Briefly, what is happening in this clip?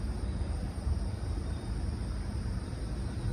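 Steady low engine rumble.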